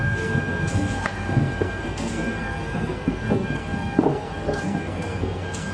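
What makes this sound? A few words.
machinery hum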